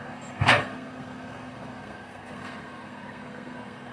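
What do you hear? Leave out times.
Komatsu PC120-5 hydraulic excavator's diesel engine running steadily as it digs sand, with a few sharp knocks and clanks.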